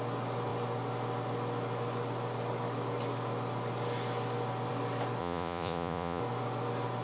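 Steady low hum and hiss of room tone, with faint brief soft squishes about three and six seconds in as shaving cream is scooped by hand from a pie tin.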